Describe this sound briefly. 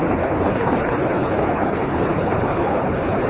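Flowing river water rushing steadily.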